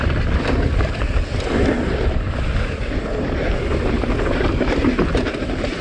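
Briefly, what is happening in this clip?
Mountain bike riding downhill, heard from a camera mounted on the rider: wind rushing over the microphone and the bike rattling and clicking over the bumps of the dirt trail.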